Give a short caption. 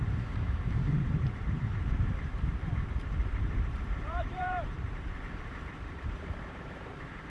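Military Humvee diesel engine running with a steady low rumble.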